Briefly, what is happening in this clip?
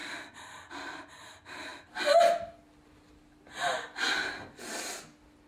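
A woman gasping and panting in panic: quick, ragged breaths in runs of several, split by short pauses.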